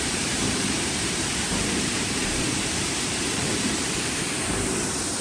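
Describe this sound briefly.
Steady rush of water pouring over a small concrete weir into a shallow stream.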